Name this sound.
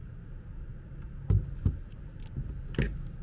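cordless drill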